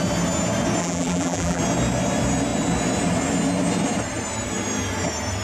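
Rolls-Royce 250-C18 turboshaft engine of a Y2K turbine superbike running, a high turbine whine over a steady rush of noise. The whine climbs slightly, then falls away after about four seconds.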